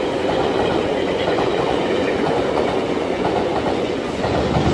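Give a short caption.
Electric locomotive E315 hauling a Taroko Express tilting train set through the station. It makes a loud, steady rumble of wheels on rail.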